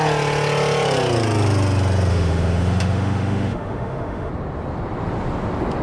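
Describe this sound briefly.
A vehicle engine running.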